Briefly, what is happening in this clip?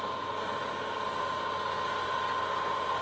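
John Deere 230C LC hydraulic excavator running steadily as its boom and bucket work, a steady whine sitting over the engine sound.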